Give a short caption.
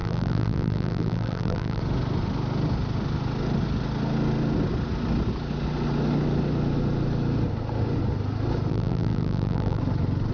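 Motorcycle engine running steadily while riding, its note shifting a little now and then.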